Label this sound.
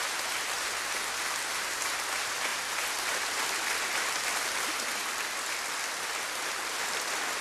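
audience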